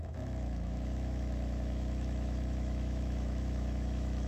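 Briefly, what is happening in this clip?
BMW M4 F82's twin-turbo S55 inline-six, exhaust with a VRSF single mid pipe, cold starting.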